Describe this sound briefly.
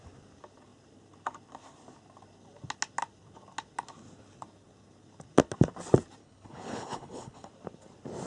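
Hands handling a SkyRC T100 plastic battery charger and turning it around on a cutting mat.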